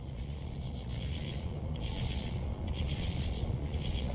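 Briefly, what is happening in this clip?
Night insect chorus of crickets and other singing insects.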